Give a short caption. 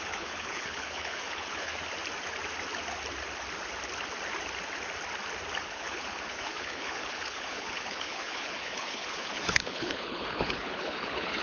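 Shallow river water rushing steadily over stones.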